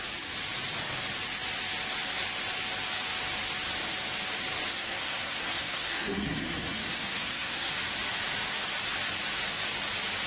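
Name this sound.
noise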